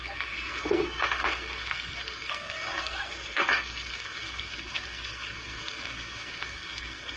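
A few sharp clinks and knocks of steel plates and a lid being handled on a stone floor: three close together, then a louder one a couple of seconds later. Under them a faint steady hiss from the pot frying over the wood fire.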